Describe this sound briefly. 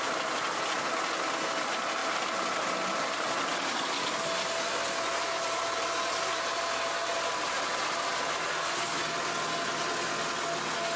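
Farm tractor's engine running steadily while working a rotary tiller through the soil, heard from the cab as an even drone with a constant whine.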